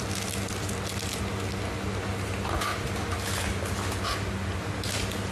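Clear plastic packaging crinkling as it is handled, with one loud crackle at the start and a few brief rustles later, over a steady low hum.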